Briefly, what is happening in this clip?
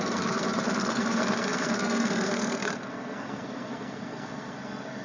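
Tractor-driven PTO stump grinder's carbide-toothed rotor chewing into a hard ash stump, a dense grinding hiss over the steady drone of the tractor's diesel engine at full throttle.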